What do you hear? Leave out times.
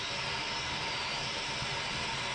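Oxy-fuel cutting torch hissing steadily as it trims bracket remnants back toward flush with the steel suspension beam.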